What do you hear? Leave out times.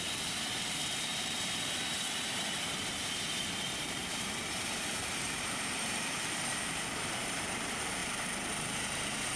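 Eurocopter EC135 helicopter's twin turboshaft engines and rotors running steadily on the ground before take-off: a high turbine whine over a loud, even rush of rotor noise.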